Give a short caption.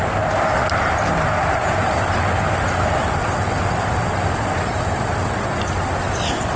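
Insects chirping in short repeated trills over a steady hiss, with a few sharp clicks now and then.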